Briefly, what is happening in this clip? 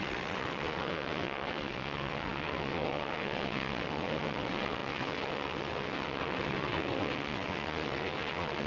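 Boeing 737's jet engines on final approach, a steady roar with a high whine.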